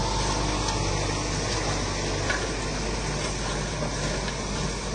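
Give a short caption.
Kubota tractor's diesel engine running steadily under load while pulling a disc harrow, the discs churning through soil and chopped banana stalks.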